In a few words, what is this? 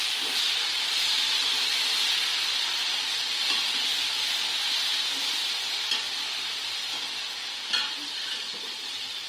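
frying food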